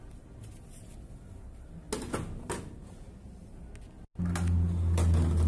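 A few sharp plastic clicks about one and a half seconds in as wiring-harness connectors are worked loose from a washing machine's control board. After a brief dropout near the end, a steady low drone starts.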